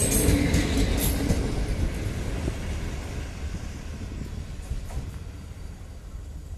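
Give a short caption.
A locomotive-hauled passenger train passing close along the station track.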